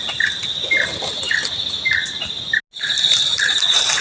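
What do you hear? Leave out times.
Forest insects, crickets, keeping up a steady high chirring chorus.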